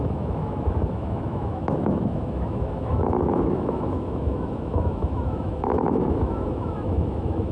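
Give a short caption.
Fireworks display: aerial shells bursting in a run of sharp bangs.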